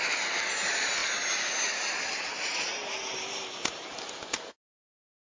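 Airplane flying over: a broad rushing noise with a faint whine slowly falling in pitch. Two sharp wooden knocks come near the end, from firewood being split with a knife, and then the sound cuts off.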